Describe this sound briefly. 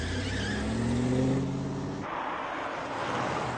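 Ford Mustang engine running as the car drives along the road.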